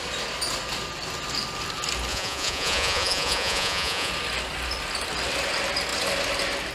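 Motorised LEGO regional express train running on plastic track, a steady rattle from motor and wheels that grows louder about two seconds in and fades away after about seven seconds as the train reaches the station.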